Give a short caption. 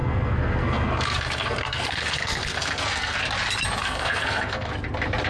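Truck engine idling steadily throughout.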